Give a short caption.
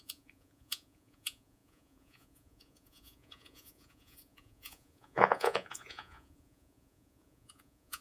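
Small sharp clicks and taps from a floppy drive and its sheet-metal mounting plate being handled while screws are tried.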